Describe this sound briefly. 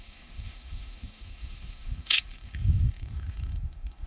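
A fishing reel gives a faint, steady, high-pitched ratcheting whirr while a hooked fish is being played on a bent rod.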